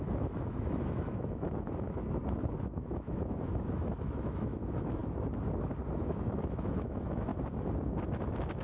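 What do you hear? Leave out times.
Steady wind buffeting the microphone over vehicle road noise.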